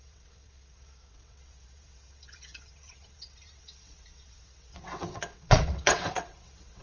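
A clear spirit trickling and dripping into a shot glass, faint, then glassware knocking and clinking on the counter in a loud cluster about five to six and a half seconds in.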